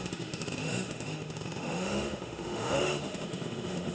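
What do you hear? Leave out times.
Small minibike engine revving up and easing off several times as it is ridden.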